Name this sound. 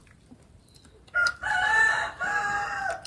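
rooster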